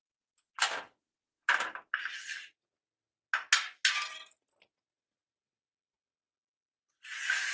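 Metal parts of a dismantled garage door opener rail clinking and clattering on concrete as they are handled: a few sharp clinks in the first half, then a longer, noisier clatter of about a second and a half near the end.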